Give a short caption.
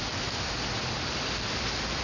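Steady hiss of rain.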